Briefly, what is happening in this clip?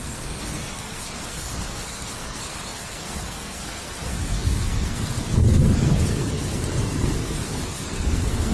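Steady rain with rolling thunder.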